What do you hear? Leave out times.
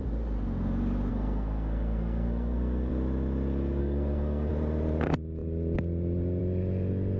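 Sport motorcycle engine with a short aftermarket muffler, heard from the rider's seat while riding in traffic.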